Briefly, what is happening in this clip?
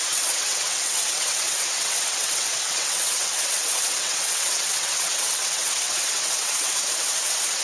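Fast-flowing, muddy stream rushing over rocks: a steady, loud rush of white water.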